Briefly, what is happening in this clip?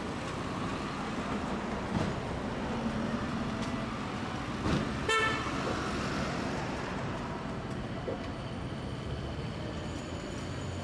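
Road traffic: motor vehicles running, with a short horn toot.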